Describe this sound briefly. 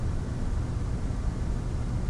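Steady low background noise, a mix of hum and hiss.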